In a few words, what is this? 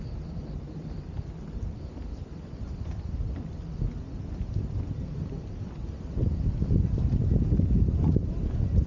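wind noise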